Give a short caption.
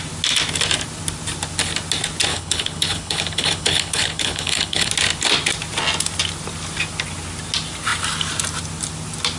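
Small Phillips screwdriver clicking and ticking against a laptop's heatsink screws as they are backed out, with light metallic clinks as the screws and the motherboard are handled.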